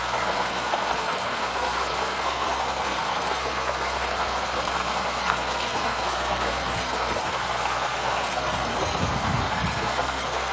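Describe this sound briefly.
Shallow creek water running steadily over a rocky riffle.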